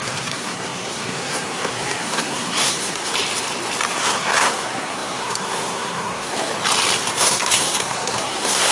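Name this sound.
leaves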